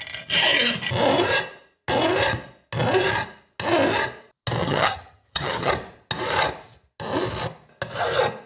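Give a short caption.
Hand-rubbing a metal bench-grinder part with an abrasive.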